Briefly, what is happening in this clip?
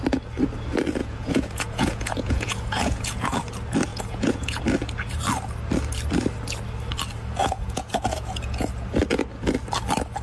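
Ice coated in matcha powder being bitten and crunched, a rapid run of sharp cracks and crunches.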